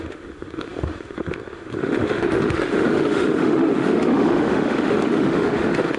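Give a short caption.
Waterfall spray pelting a close action camera, many sharp drop impacts over a rush of falling water.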